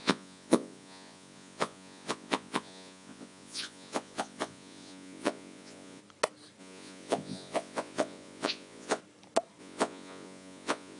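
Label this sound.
clicks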